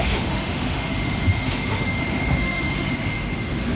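Steady airliner cabin noise inside a Boeing 777-300ER: an even low rush of air and engine noise, with a faint thin high tone through most of it. A PA voice trails off just at the start.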